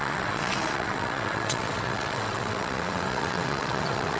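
Steady road-traffic noise with a low engine hum.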